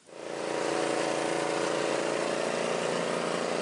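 An engine running steadily at a constant speed, fading in just after the start.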